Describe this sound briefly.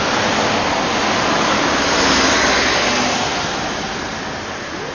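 Road traffic.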